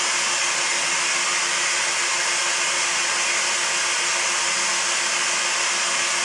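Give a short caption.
A steady hiss that does not change, with a steady low hum beneath it.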